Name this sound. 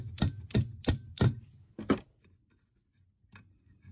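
spark plug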